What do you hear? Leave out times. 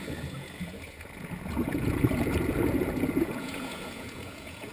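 Scuba regulator exhaust bubbles heard underwater.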